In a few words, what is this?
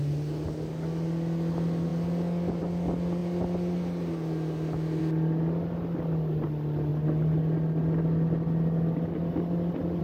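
boat engine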